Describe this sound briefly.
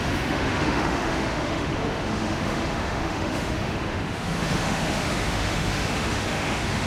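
Steady outdoor city traffic noise, a continuous rumbling wash with no distinct vehicle standing out.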